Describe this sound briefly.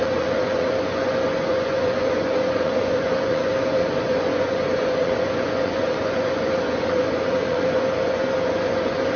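TIG welding on a steel exhaust pipe, heard as an even hiss with a constant mid-pitched hum, steady and unchanging throughout.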